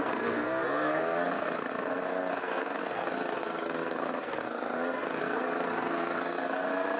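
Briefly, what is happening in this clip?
1994 Kawasaki KX 125 single-cylinder two-stroke dirt bike engine under way, revving up and shifting, its pitch climbing and dropping again and again.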